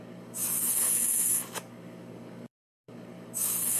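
A loud hiss, like a spray, lasting about a second and cut off by a short click, heard twice with a moment of silence between. It stands for a spider's web shooting out.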